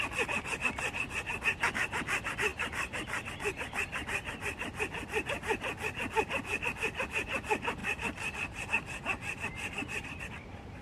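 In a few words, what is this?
hand saw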